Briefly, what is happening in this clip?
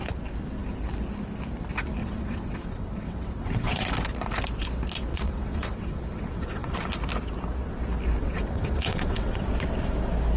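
A prairie dog biting and chewing into the green husk of a whole ear of fresh corn: irregular sharp crunching clicks that come in clusters, with quieter pauses between.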